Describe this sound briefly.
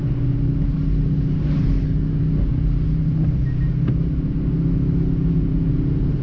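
Car engine running steadily with low road rumble from tyres on a wet road, heard from inside the car.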